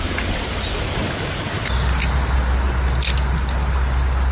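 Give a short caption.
Shallow creek water trickling, with a few sharp clicks from handling a spinning rod and reel.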